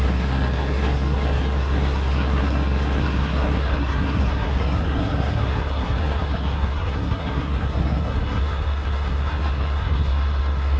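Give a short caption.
John Deere 5405 tractor's three-cylinder diesel engine running loud and steady close by, with a rotavator hitched behind.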